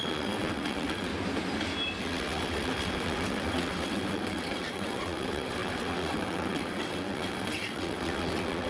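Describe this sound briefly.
Freight train of covered hopper wagons rolling past close by: a steady heavy rumble of wheels on rail.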